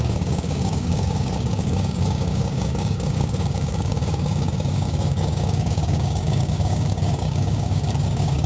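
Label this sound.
race car engine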